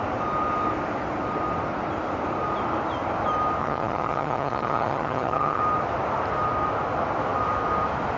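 A vehicle's reversing alarm beeping, one steady short tone about once a second, over a steady background hiss.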